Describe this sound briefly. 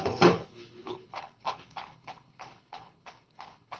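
Kitchen work at the sink and stove: a steel bowl clattering under the running tap.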